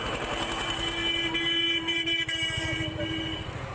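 A vehicle horn held in one steady tone for about three seconds, over the rumble of street traffic.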